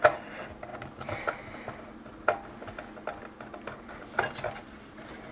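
Scattered light clicks and ticks of a hand screwdriver turning out a screw that holds the circuit board in a plastic portable radio case, with the sharpest click right at the start.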